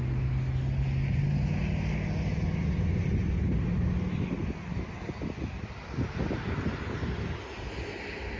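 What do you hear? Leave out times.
Wind buffeting the microphone in an irregular low rumble.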